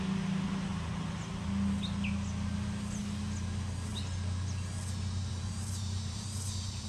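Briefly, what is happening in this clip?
Heavily loaded lorry's diesel engine pulling uphill under load as it climbs away from the hairpin bend.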